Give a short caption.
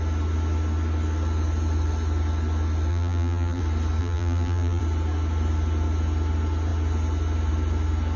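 Pen-style rotary tattoo machine running with a steady, unbroken low hum.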